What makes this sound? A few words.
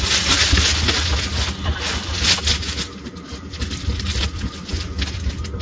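plastic bag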